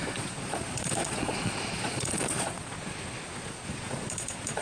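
Ratchet wrench clicking in four short, quick bursts while a fastener is tightened. The clicks are faint.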